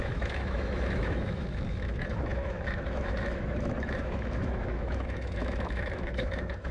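Riding noise from a fat-tyre electric mountain bike on a dirt trail: a steady low rumble of wind buffeting the microphone, with the tyres rolling and clicking over dirt and small rocks. It cuts off suddenly at the end.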